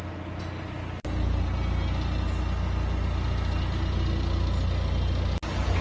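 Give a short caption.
Narrowboat's inboard diesel engine running steadily at cruising speed, a low even hum.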